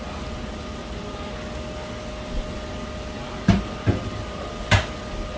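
Cookware being handled: a light click, then three sharp knocks in the last two seconds as the pan lid is moved and set down, over a steady kitchen hum with a faint constant whine.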